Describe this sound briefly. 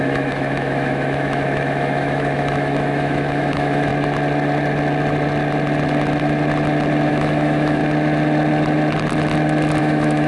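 Small motorcycle engine heard from the moving bike, with road and wind noise.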